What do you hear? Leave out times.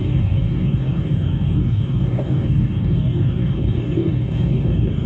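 A steady low rumble with a constant hum.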